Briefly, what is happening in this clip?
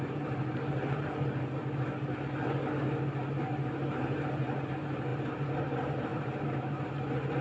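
Semi-automatic noodle machine running, its electric motor driving the rollers that press the dough into a sheet: a steady mechanical hum with a few constant pitches.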